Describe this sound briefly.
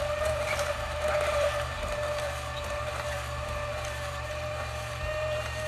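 Mecity masticating slow juicer running with a steady, pretty quiet motor whine while its auger crushes celery stalks pushed down the chute.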